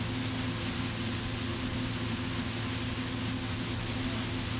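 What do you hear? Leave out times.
Pontoon boat's engine running steadily at a constant pitch at full throttle, under a loud, even rush of wind and water as the boat planes along at top speed.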